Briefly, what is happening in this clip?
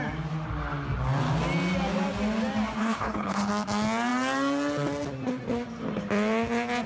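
Car engine revving hard while drifting.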